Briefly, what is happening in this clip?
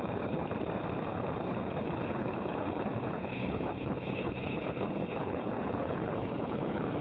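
Motorcycle engine running as the bike rides along, mixed with wind rushing over the camera.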